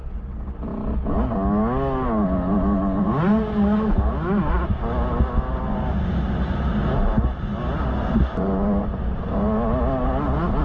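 Yamaha YZ125 two-stroke motocross bike engine revving up and down while riding, its pitch rising and falling repeatedly over a constant low rumble.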